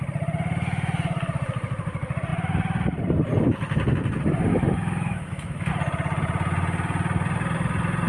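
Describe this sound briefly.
Motorcycle engine running while riding.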